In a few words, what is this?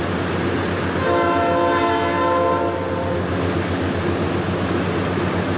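train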